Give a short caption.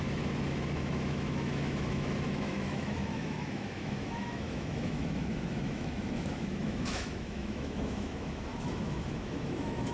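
A KiHa 47 diesel railcar running, heard from inside the car.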